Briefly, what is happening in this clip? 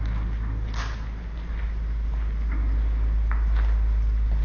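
Wind buffeting the microphone in a steady low rumble, with light scattered footsteps and scrapes on debris-strewn concrete.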